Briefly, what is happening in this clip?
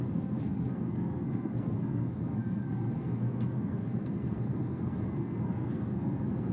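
Steady cabin noise inside a Boeing 737 in descent: its turbofan engines and the rush of air over the fuselage as an even, low rumble with no change.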